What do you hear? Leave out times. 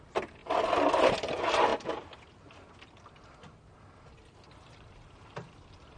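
A click.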